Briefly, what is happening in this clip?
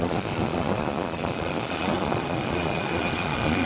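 Jet airliner's engines spooling up for the takeoff roll.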